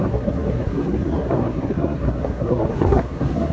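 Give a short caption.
Boat engine drone over open water, with wind buffeting the microphone in irregular gusts and splashes.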